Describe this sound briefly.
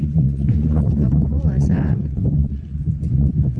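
Wind buffeting the microphone.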